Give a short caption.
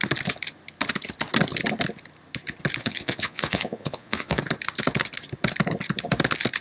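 Typing on a computer keyboard.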